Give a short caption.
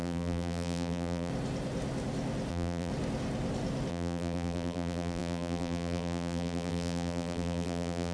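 Isuzu Erga city bus heard from inside the passenger cabin: the diesel engine runs with a steady hum at an even pitch, over road and cabin noise.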